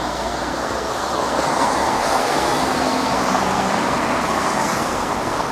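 A vehicle passing on a wet road: the hiss of its tyres swells over a couple of seconds, with a faint engine hum at its loudest, then fades away.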